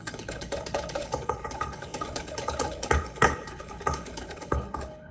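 Wire whisk beating waffle batter in a stainless steel mixing bowl as the dry ingredients go in: a fast, uneven run of clicks and scrapes against the metal, with a few louder knocks in the second half. It stops about five seconds in.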